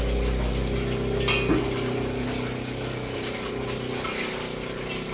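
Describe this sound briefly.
Water running from a tap into a basin, a steady hiss.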